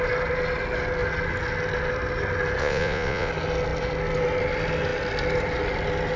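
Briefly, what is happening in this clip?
Electric motor and gearbox of a 1/10 scale Boom Racing BRX02 RC crawler whining steadily as it drives.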